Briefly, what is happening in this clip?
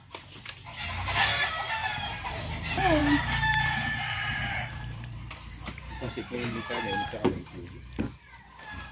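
Chickens: a rooster crowing repeatedly, with hens clucking.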